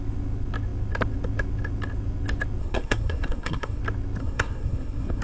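Computer keyboard keys clicking in quick, uneven typing, over a steady low hum.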